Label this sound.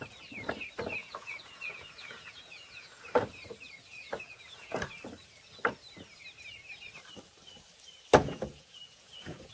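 birds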